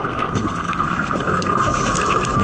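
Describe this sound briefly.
Underwater sound of a scuba dive: muffled rushing water and the gurgle of divers' regulator bubbles, continuous.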